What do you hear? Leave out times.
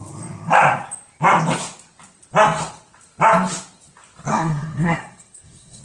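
Dog barking and growling in a standoff with a cat.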